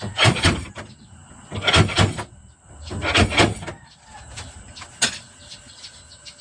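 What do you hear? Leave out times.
Stud-welder dent puller firing short weld pulses onto a steel body panel.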